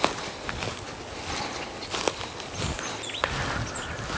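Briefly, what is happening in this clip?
Footsteps on dry mulch and leaf litter, an irregular run of steps.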